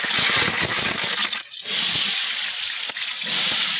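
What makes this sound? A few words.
frying onions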